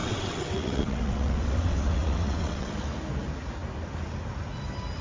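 Street traffic: a motor vehicle's engine runs close by with a low rumble, loudest from about one to three seconds in, over a steady haze of street noise.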